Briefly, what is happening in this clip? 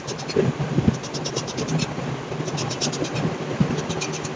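Kitchen knife drawing through rolled-out dough and scraping along the stone countertop.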